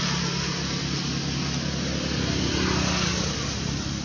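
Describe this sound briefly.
Motor vehicle passing by.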